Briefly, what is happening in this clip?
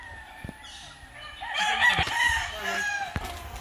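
Gamefowl roosters crowing.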